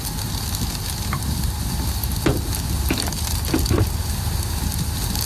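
Cellulose fibre insulation being blown through a flexible hose: a steady crackling hiss, with a few sharp knocks about halfway through.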